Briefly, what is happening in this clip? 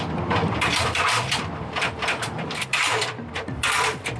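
Metal extension ladder clanking and rattling as firefighters raise and extend it against a tree.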